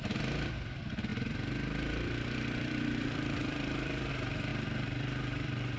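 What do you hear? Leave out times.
ATV (quad bike) engine running at a steady, low trail speed, heard from on board.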